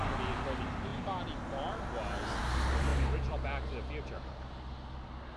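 Road traffic passing: tyre noise fading at first, then a vehicle's engine hum and tyre noise swelling about halfway through and fading again.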